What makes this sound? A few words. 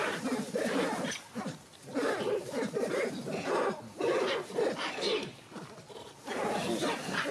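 monkey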